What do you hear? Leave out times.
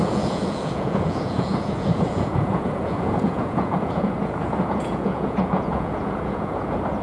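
NS Sprinter Lighttrain electric multiple unit, two coupled sets, pulling out over the points. Its wheels rumble and clatter over the switches.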